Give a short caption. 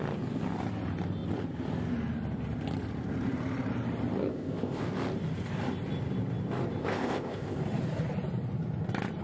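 Harley-Davidson V-twin motorcycles riding past one after another.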